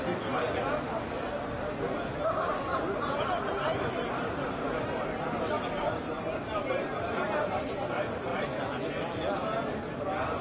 berlin, ohlauer straße: vor club - the city, the country & me: guests in front of the club
the city, the country & me: may 29, 2011